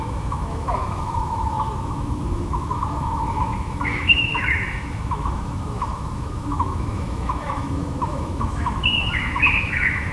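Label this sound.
bird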